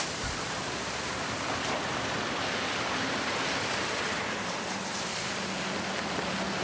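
Steady, even rushing background noise like surf or wind, with a faint low hum joining in the second half.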